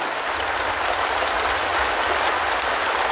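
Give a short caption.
Steady rain falling, a dense patter of drops with a few louder single drops standing out.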